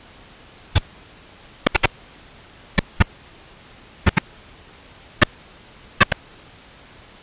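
Computer mouse clicking, about a dozen sharp clicks, some in quick pairs and one run of three, stopping about six and a half seconds in, over a steady microphone hiss.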